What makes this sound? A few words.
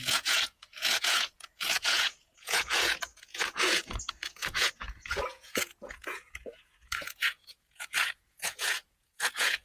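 crunching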